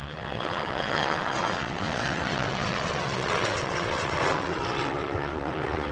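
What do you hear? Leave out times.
Embraer ERJ-145 regional jet's twin turbofans at climb power just after take-off: a steady jet rush with a faint high whine.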